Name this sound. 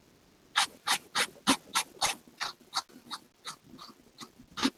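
paintbrush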